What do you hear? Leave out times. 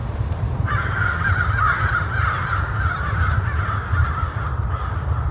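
Breath blown steadily into a smouldering bundle of dry pine needles to coax it into flame.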